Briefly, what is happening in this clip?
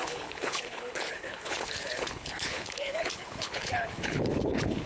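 Footsteps on a dry, stony trail scattered with pine debris, an irregular run of small steps, with people talking indistinctly under them.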